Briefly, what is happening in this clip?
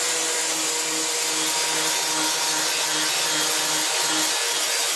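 Angle grinder with a 4.5-inch flap disc running steadily and sanding rust and paint off the steel wing of a Mk2 Volkswagen Golf.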